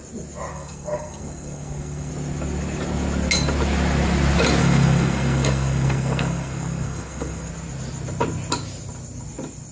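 A few sharp metal clinks and knocks from a cast-iron cylinder head being handled in a lathe chuck. Under them a low hum swells over a few seconds and fades away.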